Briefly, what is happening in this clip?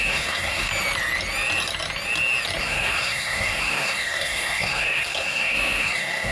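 Electric hand mixer running with its beaters in a crock of cooked chicken, shredding the meat. The motor's whine rises and falls over and over as the beaters bog down in the meat and free up again, with scattered clicking and rattling.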